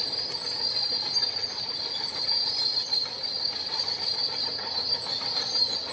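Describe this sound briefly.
Tropical forest insect chorus: a loud, steady, high-pitched buzzing drone, with a lower hum beneath it that swells and fades.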